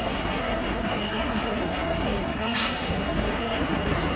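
Class 66 diesel freight locomotive passing close by: a steady low engine drone with wheels rolling on the rails. A short hiss comes about two and a half seconds in.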